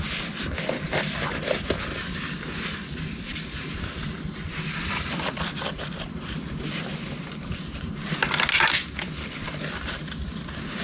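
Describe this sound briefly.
A lever-action rifle being handled in a small tent.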